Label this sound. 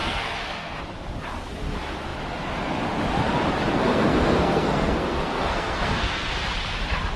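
sea waves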